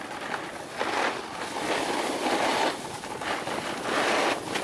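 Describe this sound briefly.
Snowboard sliding and carving over groomed snow: a continuous scraping hiss from the board's base and edges.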